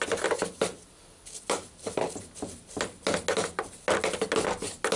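A small brush scrubbing packed lint out of a tumble dryer's plastic condenser unit: a run of quick, irregular scratchy strokes, pausing briefly a little after half a second in.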